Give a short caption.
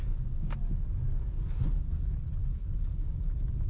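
In-cabin road noise of a Maruti Suzuki Ciaz driving slowly over a rough, potholed road: a steady low rumble of engine and tyres, broken by a few brief knocks and rattles as the car rides over the bumps.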